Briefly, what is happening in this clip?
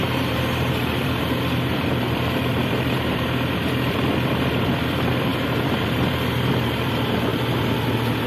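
New Holland 5510 tractor's diesel engine running steadily under load, heard from inside the cab while the tractor works a straw reaper (tudi machine).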